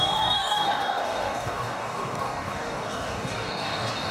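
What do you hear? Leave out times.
Indoor volleyball match: the ball being hit and bouncing on the court, with players and spectators calling out over a steady crowd hum.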